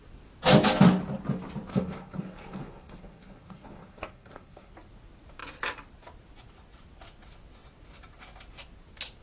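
Hand tools and a switch panel being handled on a lathe: a loud clatter about half a second in, then scattered light clicks and taps as the panel is worked loose.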